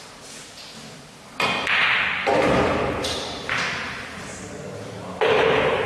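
A pool shot: the cue tip strikes the cue ball about a second in, followed by sharp clacks of balls colliding and knocks as balls hit the cushions and drop into a pocket. A last loud knock comes near the end.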